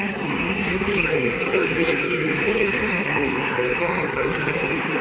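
Popcorn coating machine's rotating stainless-steel drum running steadily, a loud, even mechanical rumble, with faint clicks of sugar-coated mushroom popcorn tumbling out down the discharge chute.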